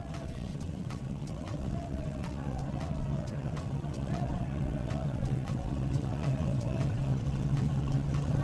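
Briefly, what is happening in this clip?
Drag race car engines revving at high rpm, rising and holding pitch.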